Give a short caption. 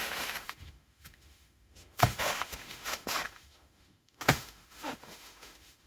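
A sharp hand cutting tool chopping into plant material.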